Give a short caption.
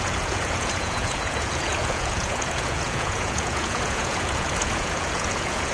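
Steady rush of a shallow river flowing over stones, with a low rumble underneath.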